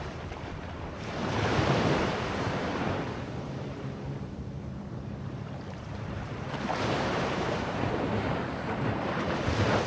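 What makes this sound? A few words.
waves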